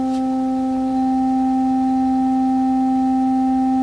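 Steady middle-C sine tone (261 Hz) from a tone-generator app played through an iPad's speakers, with faint higher overtones. It starts from one speaker and gets a little louder about a second in, when the second speaker joins on the same note: constructive interference of two in-phase tones.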